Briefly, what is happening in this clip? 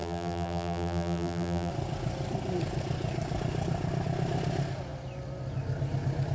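Diesel-electric locomotive engine running hard as the locomotive approaches, growing louder.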